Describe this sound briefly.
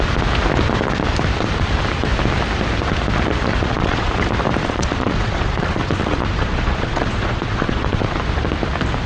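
Steady rain pattering on an umbrella held overhead, with many sharp, irregular drop strikes and a few heavier clusters of drops.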